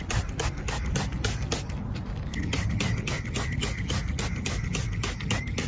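Hand-held plastic trigger sprayer pumped rapidly, misting an antibacterial solution onto a succulent: a quick, even train of short rasping spray strokes, about six a second.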